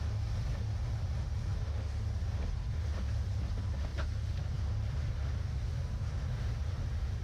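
Small outboard-powered fishing boat running at speed: heavy wind buffeting on the microphone over the rush of water and spray from the wake, loud and steady.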